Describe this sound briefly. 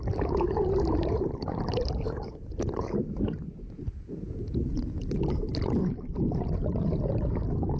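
Water gurgling and sloshing, heard muffled through an underwater camera's housing below a moving kayak's hull, with scattered small clicks and bubbles.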